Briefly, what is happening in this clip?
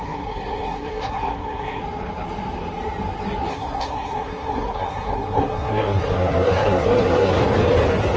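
Interior running sound of a JR East 209 series 1000-number electric train with Mitsubishi GTO-VVVF inverter control, cruising between stations. Continuous wheel-on-rail rumble with two steady whining tones.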